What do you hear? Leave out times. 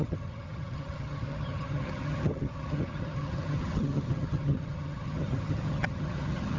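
Gusty wind buffets the microphone in irregular low rumbles.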